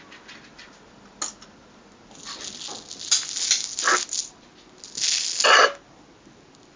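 Metal fork cutting down through a jelly-topped strawberry mousse cake to its sponge base: a light tap about a second in, then two stretches of wet squishing and crackling as the fork presses through, the second shorter and louder.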